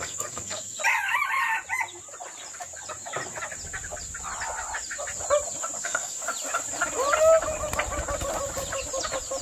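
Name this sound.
chicken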